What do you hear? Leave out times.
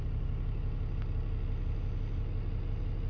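Dennis Trident 2 double-decker bus heard from the upper deck, its diesel engine running in a steady drone.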